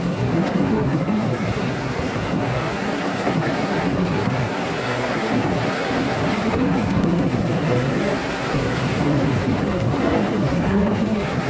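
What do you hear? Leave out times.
Loud, steady rush of Niagara Falls' water plunging into the gorge, mixed with wind noise on the microphone.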